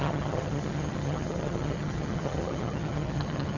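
A steady breath blown into the mouthpiece of a smartphone breathalyzer, an even hiss held for the whole few seconds of the test.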